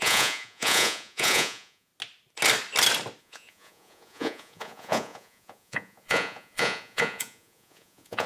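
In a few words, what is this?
impact wrench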